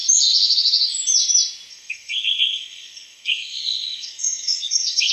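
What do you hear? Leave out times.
Songbirds singing.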